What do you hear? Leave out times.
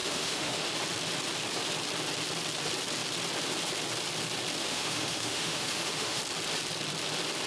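Heavy rain on a moving car's windscreen and roof, heard from inside the car, with tyres running on the flooded road: a steady, dense hiss.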